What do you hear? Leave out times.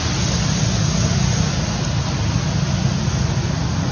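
Steady outdoor background noise: a low rumble under an even hiss.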